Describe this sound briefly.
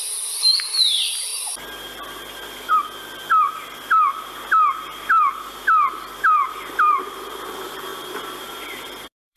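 Philippine trogon calls: scattered short whistled notes and falling calls over a steady high insect hiss.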